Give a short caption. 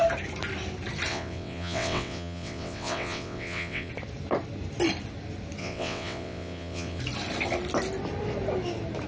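Water sloshing and dripping in a plastic basin as dishes and tea glasses are washed by hand, with scattered sharp clinks and taps.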